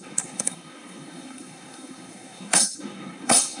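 Computer keyboard keystrokes pressed one at a time: a sharp click at the start, two light taps shortly after, then two louder clacks about a second apart near the end.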